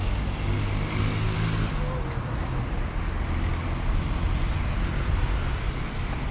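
City street ambience: a steady hum of road traffic, with one vehicle's engine note swelling briefly about one and a half seconds in.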